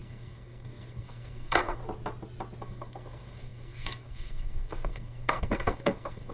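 Hands working paper stickers and a craft knife on a desk: scattered light rustles and small taps, a cluster about two seconds in and a busier stretch from about four to seven seconds, over a steady low electrical hum.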